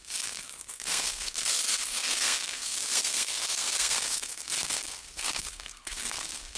Soundscapes > Nature
Down in the local woods, Spring. Tascam Dr-05
Crunch, leaves, rustle, rustling, twigs, Walking